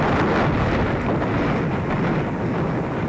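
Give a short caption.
Steady wind rushing over the microphone of a bicycle-mounted action camera while riding, with tyre and road rumble underneath. A few soft knocks come through from bumps in the path.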